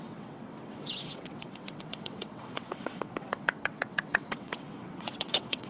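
Light, quick pattering of Yorkshire terrier puppies' paws running across artificial turf strewn with dry leaves, about five small clicks a second. A brief rustle comes about a second in.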